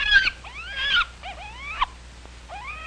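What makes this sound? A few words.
monkey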